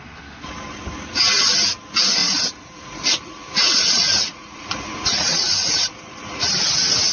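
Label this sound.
disc sander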